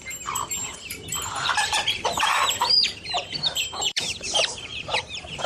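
Chicks peeping over and over in short, high, falling calls, with a hen clucking lower down; the peeping is the distress calling of a chick being caught by hand. A loud, rough burst of noise comes about one and a half seconds in.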